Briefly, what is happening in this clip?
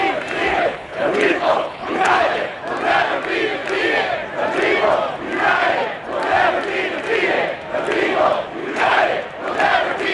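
Large crowd of protesters chanting and shouting together in a steady rhythm, many voices rising and falling as one.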